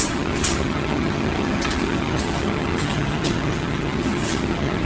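Steady hum of a running shop fan, with several short, light scrapes and clicks of a metal head gasket being handled off the engine block.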